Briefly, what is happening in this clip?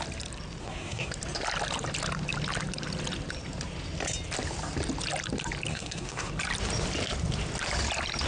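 Hands washing vegetables in a metal basin of water: water sloshing and trickling, with many irregular small splashes and drips.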